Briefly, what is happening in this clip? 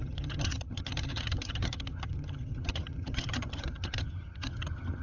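Mountain bike ridden fast down a dirt forest singletrack: tyre and trail noise with constant rattles and knocks from the bike over bumps, under a heavy wind rumble on the GoPro's microphone.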